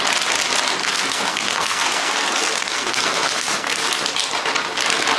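An empty plastic dog food bag crinkling and rustling continuously as a dog rummages inside it with its head, pushing the bag across the floor. The rustling is a dense stream of sharp little crackles.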